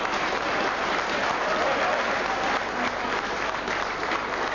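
Crowd of football supporters applauding, a steady dense clapping.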